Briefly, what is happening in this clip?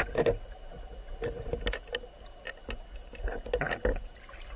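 River current rushing and gurgling around a camera held underwater, in irregular surges with scattered clicks and knocks.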